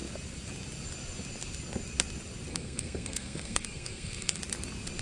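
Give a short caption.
Open wood fire crackling, with sharp pops at irregular intervals over a low, steady rumble.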